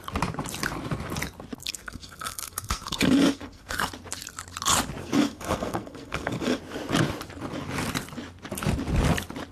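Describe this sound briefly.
Close-miked crunching and chewing of Meoktaekkang, crisp puffed wheat snack sticks, with many sharp bites.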